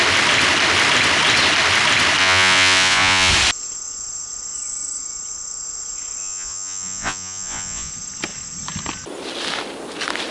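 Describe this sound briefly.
Outdoor sounds joined by hard cuts.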